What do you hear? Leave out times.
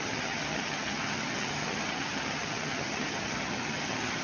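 Small waterfall pouring over a granite rock face into a pool: a steady, even rush of water.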